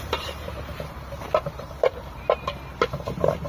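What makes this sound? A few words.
spoon in pot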